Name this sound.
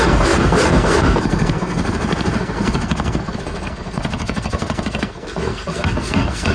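power hammer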